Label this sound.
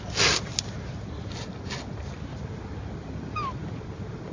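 parakeet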